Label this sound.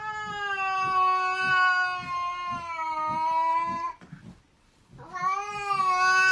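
cat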